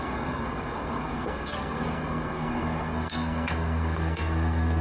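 Steel gearbox gears and shafts clinking against each other and the aluminium crankcase as they are fitted into a motorcycle engine: about four sharp metallic clinks, the loudest about three seconds in. A low steady hum rises in the background from about halfway.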